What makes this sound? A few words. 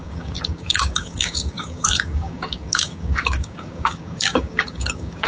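chewing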